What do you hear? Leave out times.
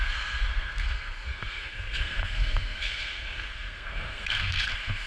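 Hockey skates hissing and scraping on rink ice, with several sharp clacks of sticks and puck.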